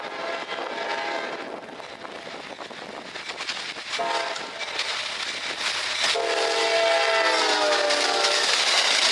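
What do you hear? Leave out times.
Amtrak passenger train approaching and passing at speed: its locomotive horn sounds several blasts, a long one, a short one.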